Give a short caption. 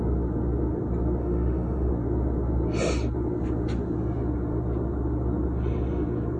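A steady low mechanical hum.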